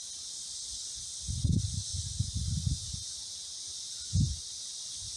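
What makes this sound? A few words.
insects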